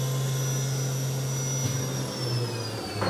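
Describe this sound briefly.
Doosan MV-3016L vertical machining center's spindle running at speed with a steady whine.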